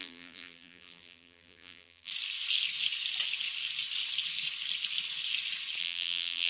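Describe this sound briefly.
A kitchen knife slices radishes and carrots on a wooden cutting board.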